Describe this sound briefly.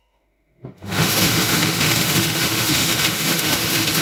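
Monsieur Cuisine Connect food processor chopping soup vegetables (carrots, leek, celery and onion) at speed 6.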